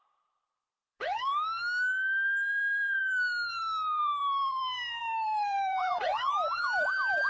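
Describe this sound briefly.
A siren sound.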